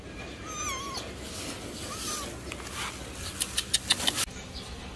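A kitten meows twice: a wavering call about a second in, then a shorter one a second later. A few sharp clicks follow past the middle.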